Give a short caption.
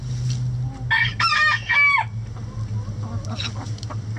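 Chickens clucking.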